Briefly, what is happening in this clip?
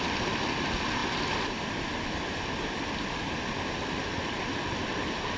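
Steady rush of a shallow rocky creek running over riffles.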